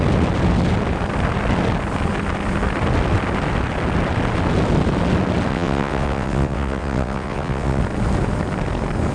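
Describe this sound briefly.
Small electric multirotor drone in flight, heard from its own onboard camera: steady whir of the motors and propellers with a low hum, and wind rushing over the microphone.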